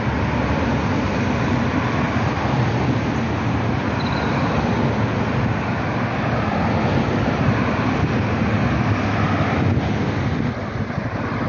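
Steady road traffic: a stream of cars driving past close by, engines running and tyres on the asphalt. It eases slightly for a moment near the end.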